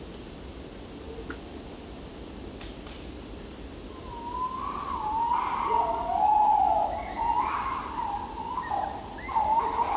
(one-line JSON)
{"title": "Negast forest, Schupperbaum, Rügen - Owl [Waldkauz] concerto #3", "date": "2021-11-12 00:05:00", "description": "Waldkauzes in the autumn woods - the higher pitched \"ki-witt\" is the female call - the classical \"huuu-huu\" is male owl - there seem to be more than 2?\novernight recording with SD Mixpre II and Lewitt 540s in NOS setup", "latitude": "54.37", "longitude": "13.28", "altitude": "14", "timezone": "Europe/Berlin"}